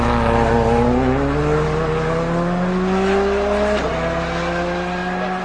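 Rally car engine accelerating hard as the car drives away, its pitch climbing steadily for about four seconds, then levelling off as the sound slowly fades.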